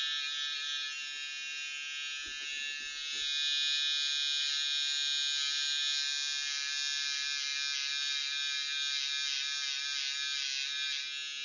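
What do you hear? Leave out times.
Electric hair clippers buzzing steadily while trimming hair at the neckline.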